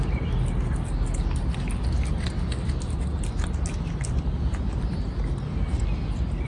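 Cat chewing and licking food off a hard tile floor: many small, quick wet clicks and smacks, over a low steady rumble.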